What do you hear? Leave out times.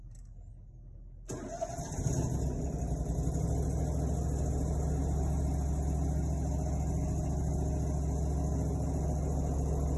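Grasshopper zero-turn mower engine started on its newly replaced ignition switch.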